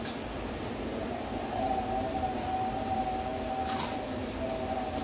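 Heavy rain falling as a steady hiss, with one crisp crunch of a bite into a fried cracker (kerupuk) about three and a half seconds in.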